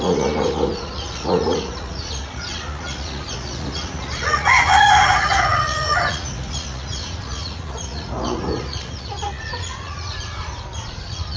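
A rooster crows once, a call of about a second and a half starting some four seconds in. Chickens cluck in short low calls at other moments.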